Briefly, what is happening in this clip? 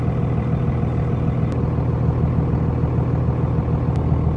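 A 2nd-gen Dodge Ram's 24-valve Cummins inline-six turbo diesel idling steadily, heard from inside the cab.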